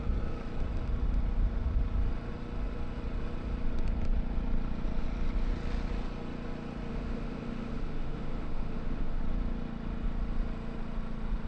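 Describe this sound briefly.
Bajaj Pulsar NS200's single-cylinder engine running steadily, with a low rumble swelling now and then.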